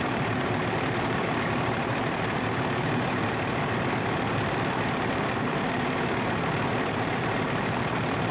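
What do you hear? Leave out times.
Fire engine's diesel engine idling steadily, heard up close.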